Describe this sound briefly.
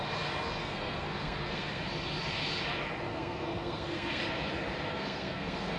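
Jet engines of an Airbus A320-family airliner taxiing at low thrust.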